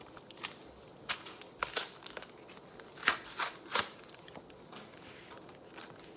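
Pokémon trading cards and a foil booster-pack wrapper being handled: a handful of short crinkling rustles, the loudest two about three and three and a half seconds in.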